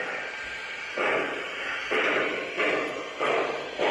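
A K-Line O-scale steam locomotive's onboard sound system, fitted with a replacement speaker, plays steam chuffs as the engine pulls away. There are about six chuffs, and they come quicker as it gathers speed.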